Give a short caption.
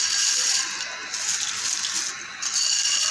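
Crispy fried onions dropped from a plate onto marinated meat in a glass dish: light rustling in four short spells.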